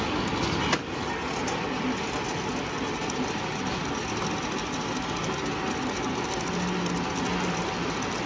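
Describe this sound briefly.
Paper straw packing machine running steadily.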